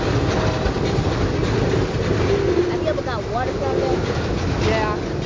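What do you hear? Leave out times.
Loaded railroad flatcars of a long freight train rolling past close by: a steady, loud rumble of steel wheels on rail with repeated clacks over the rail joints.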